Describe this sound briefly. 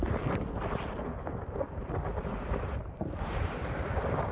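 Muffled rushing and sloshing of pond water against a phone's microphone held under the surface, with scattered knocks and clicks from the phone being moved among the reeds.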